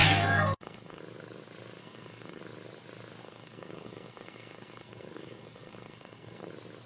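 Domestic cat purring faintly and steadily in gentle swells while its belly is rubbed. Under a second in, a louder sound with a steady low hum cuts off abruptly.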